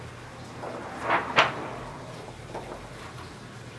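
Brief handling noises of the thin plastic and metal parts of a dismantled LCD monitor's backlight: a light click at the start, then two short swishes about one and a half seconds in, the second the loudest.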